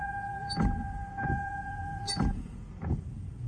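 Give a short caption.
Windshield wiper arms of an old Toyota Camry sweeping back and forth.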